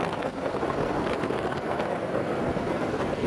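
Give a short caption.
Loud wind buffeting the microphone from a moving car, mixed with the vehicle's road and engine noise.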